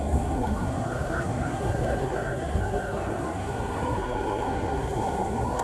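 A siren wailing faintly: a single tone sweeps up about a second in, holds high, glides slowly down and starts rising again near the end, over a steady low rumble.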